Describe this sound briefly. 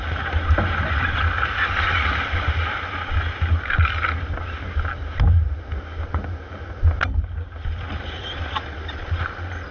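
Handling noise of a canoe carried overturned on a portager's shoulders, heard through a camera fixed inside the hull. There is a steady low rumble, frequent knocks and scrapes as he walks and the hull shifts, and a hissing rush that swells and fades.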